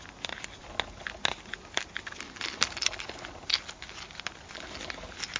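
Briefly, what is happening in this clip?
Plastic screw collar of a low-voltage landscape lighting cable connector being twisted tight by hand, giving many small irregular clicks and creaks as it tightens.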